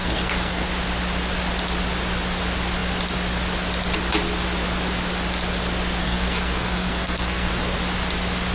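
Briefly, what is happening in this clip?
Computer mouse clicking: about a dozen faint, sharp clicks, most in quick pairs.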